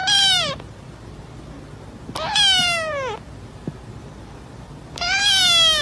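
A kitten meowing three times, each meow about a second long and falling in pitch.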